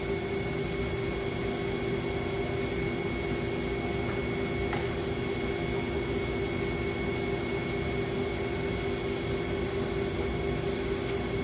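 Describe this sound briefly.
Bridgeport Series I vertical milling machine running with a steady, even hum from its head, with two sharp clicks late on as its controls are worked.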